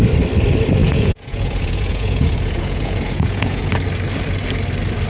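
Riding noise from a YouBike rental bicycle: wind buffeting the microphone and low road rumble that cuts off abruptly about a second in, followed by a quieter steady rumble with a few sharp clicks and rattles.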